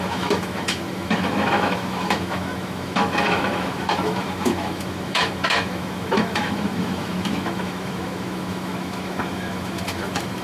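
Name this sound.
spatula and pot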